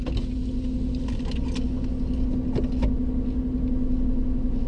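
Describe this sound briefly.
Steady low engine drone with a constant hum, heard from inside a car on a car ferry.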